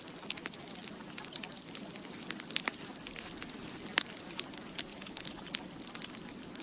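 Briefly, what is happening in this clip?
Steady low noise dotted with irregular sharp crackles and pops, like a crackling fire.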